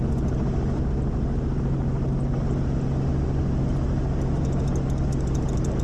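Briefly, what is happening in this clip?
Helicopter in flight: a steady, loud drone of rotor and engine with a strong low hum.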